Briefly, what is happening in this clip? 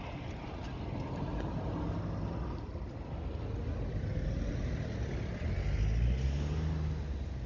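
Motor vehicle engine noise, steady and low.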